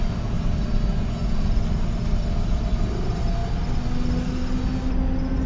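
Twin radial engines of a 1943 Douglas DC-3 idling as it rolls out on a grass strip after landing, a steady low rumble. A faint steady tone joins in about three and a half seconds in.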